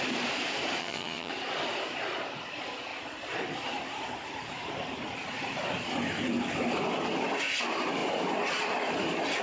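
High-pressure car-wash wand spraying water onto a pickup truck's body panels and wheel, a steady hiss of spray that gets louder over the last few seconds.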